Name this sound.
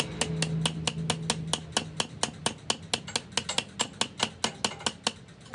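hammer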